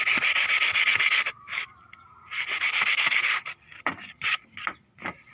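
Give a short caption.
Abrasive paper rubbed by hand over split-bamboo pieces to smooth them: long spells of steady scratchy sanding, broken by short pauses with light clicks and knocks as the pieces are handled.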